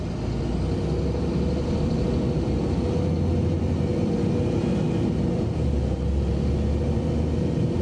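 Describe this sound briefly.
Cabin sound of a 2002 Gillig Advantage LF30 transit bus with a Cummins ISC inline-six diesel. It runs quietly with a low rumble.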